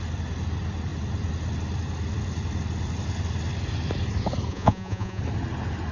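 Steady low hum of an idling diesel engine on rail maintenance-of-way equipment, with a few light clicks between four and five seconds in.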